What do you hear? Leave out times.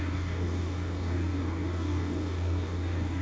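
Bird calls over a steady low hum.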